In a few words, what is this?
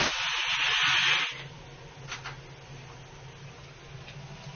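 hiss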